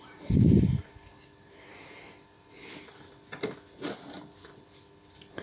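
A rag and a small plastic dish being handled: a muffled low thump about half a second in, then a few faint clicks and rustles.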